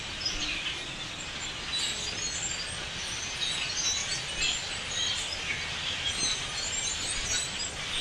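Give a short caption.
Many birds calling at once in a dense, continuous chatter of short overlapping chirps, with a few brief low thumps near the quarter mark that are the loudest sounds.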